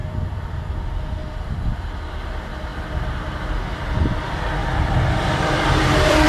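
Class 68 diesel locomotive hauling a railhead treatment train approaching at speed, a low rumble that swells in the last couple of seconds as it draws level.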